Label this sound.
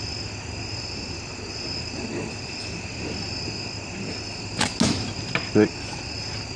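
slingshot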